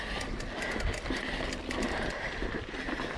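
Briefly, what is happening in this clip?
Mountain bike rolling fast over a gravel trail: tyres crunching on loose stones and the bike rattling with many small clicks, with wind rumbling on the microphone. A steady high-pitched buzz runs underneath.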